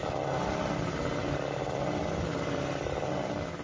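Electric hand mixer running steadily at speed, its twin beaters whipping a white icing mixture in a stainless steel bowl; the motor sound trails off near the end.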